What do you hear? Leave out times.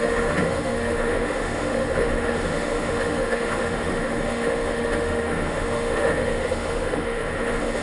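Inflatable motorboat's engine running steadily under way, with water rushing along the hull.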